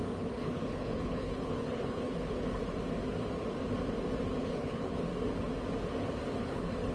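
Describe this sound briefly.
A steady mechanical hum that stays even throughout.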